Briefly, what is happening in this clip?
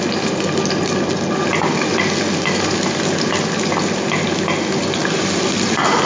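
Chopped onions dropping into hot oil in a frying pan and sizzling.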